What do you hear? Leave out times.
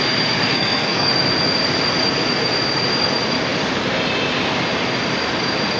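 A Moskva-2020 metro train arriving at an underground station: a loud rush of the train running in.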